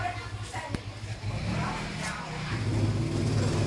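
A motor engine running steadily with a low hum, growing a little louder in the second half, with a single sharp click about a second in.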